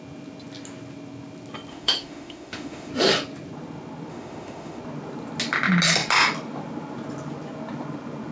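Chopsticks and tableware clinking and scraping on plates during a meal: a few light clicks, a short scrape a little after three seconds, and a loud cluster of sharp clinks about six seconds in.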